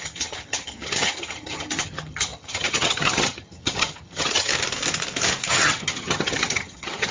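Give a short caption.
Gift wrapping crinkling and tearing as a small present is unwrapped by hand: dense rustling broken by many sharp crackles.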